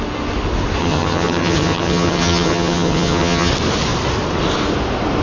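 Sea surf breaking and washing over the boulders of a rock breakwater, swelling loudest around the middle, with wind buffeting the microphone.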